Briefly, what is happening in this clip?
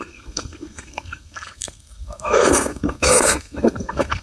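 Close-miked eating of jjamppong, spicy Korean seafood noodle soup.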